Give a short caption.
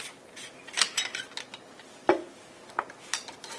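Metal lens barrel parts and rings clinking and knocking on a wooden bench as a partly disassembled Sigma 500mm f4.5 lens is handled and set down: scattered sharp clicks.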